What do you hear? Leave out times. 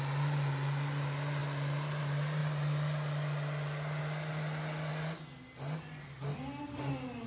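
Pro Stock pulling tractor's modified diesel engine at full throttle hauling the weight sled.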